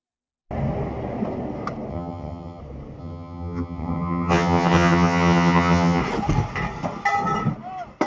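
Dash-cam audio from a car at highway speed: steady road and engine noise, then a sudden loud bang about four and a half seconds in, followed by several seconds of loud rattling and rumbling as debris from a truck ahead is strewn across the road.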